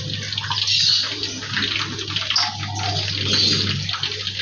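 Battered fritters deep-frying in a wok of hot oil, sizzling and crackling steadily, with a low steady hum underneath.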